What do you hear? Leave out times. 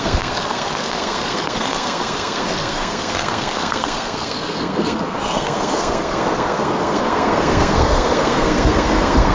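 Heavy rain falling with flowing river water, a steady hiss.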